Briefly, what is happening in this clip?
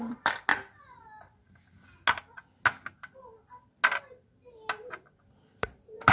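Several sharp, irregularly spaced plastic clicks from a plastic snakes-and-ladders board game.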